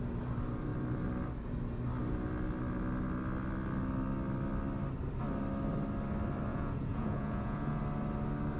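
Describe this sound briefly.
Sport motorcycle engine pulling hard at speed. Its note breaks off briefly several times as it shifts gear, over a steady rush of wind noise.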